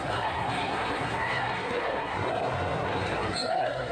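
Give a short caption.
Basketball game in a gym: a ball bouncing and thudding on the court, with spectators' voices and shouts echoing through the hall throughout.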